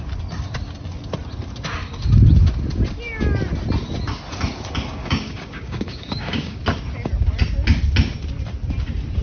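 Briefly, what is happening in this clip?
Hoofbeats of a mare and her foal trotting and cantering over grass and dirt: irregular dull thuds.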